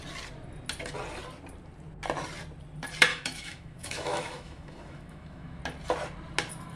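A ladle scraping and knocking against the sides of a pressure cooker while stirring thick masala-coated chicken: irregular scrapes and clinks, the sharpest clink about halfway through, over a low steady hum.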